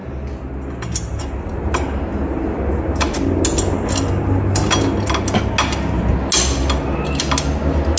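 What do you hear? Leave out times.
Steel tow bar on a homemade electric aircraft tug being handled and retracted, giving scattered light metallic clicks and clinks.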